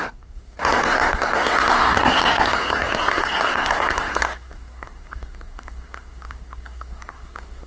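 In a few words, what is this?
applause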